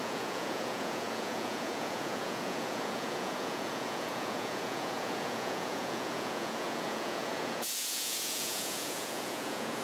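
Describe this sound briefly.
Steady loud rushing noise of trains at a station platform.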